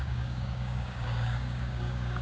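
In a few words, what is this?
bulldozer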